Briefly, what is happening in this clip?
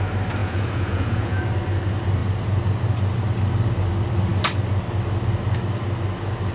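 Steady low hum of a refrigerated supermarket display case.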